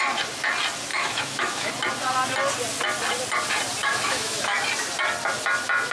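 Metal spatula striking and scraping a flat iron griddle, chopping and turning meat frying in oil. Sharp ringing clangs come about two a second, quickening to three or four a second near the end, over a steady sizzle.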